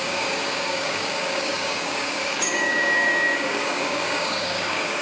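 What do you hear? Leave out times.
MillStep PA1070V3 Z300 CNC mill's spindle running while a thread mill cuts a thread in an aluminium block, under a steady hiss of air from a blow nozzle.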